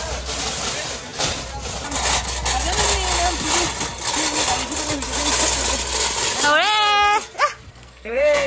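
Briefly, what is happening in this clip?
A woman's voice talking and laughing in short spells, over a steady low rumble of wind on the microphone.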